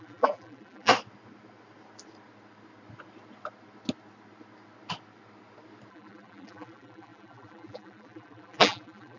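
A few sharp short clicks and taps of handling noise at a desk: two about half a second and a second in, fainter ones in the middle, and another near the end, over a faint steady room hum.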